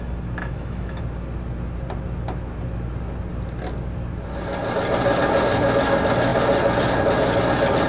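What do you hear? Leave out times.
Hardinge Cataract bench lathe taking a facing cut across a metal ring: a low hum and a few light clicks.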